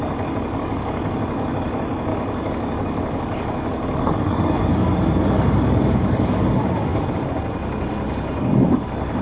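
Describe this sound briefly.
Caterpillar C9 ACERT diesel engine of a 2004 Neoplan AN459 articulated bus, heard from on board, running steadily.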